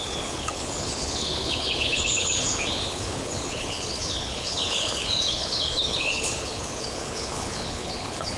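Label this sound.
songbird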